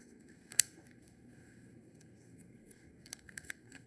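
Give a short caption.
Plastic fraction tiles clicking and tapping against each other and their clear plastic case as they are handled. There are a handful of sharp clicks.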